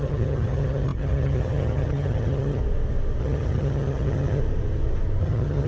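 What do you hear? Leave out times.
Interior of a Scania K230UB bus under way: the rear-mounted Scania DC9 8.9-litre five-cylinder diesel and ZF six-speed automatic running, with steady road rumble.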